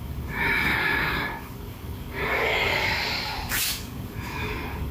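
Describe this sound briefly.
A woman breathing audibly and with effort while exercising: about four long breaths.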